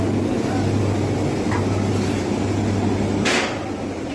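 Steady low drone of commercial kitchen equipment, with a constant hum running under it. A single sharp metallic clatter comes about three and a half seconds in.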